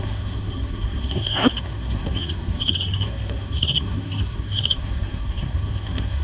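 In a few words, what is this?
cricket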